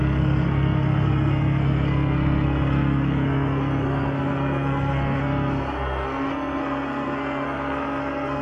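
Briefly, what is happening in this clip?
Engine of the machine moving the engineless backhoe, running steadily with a low hum.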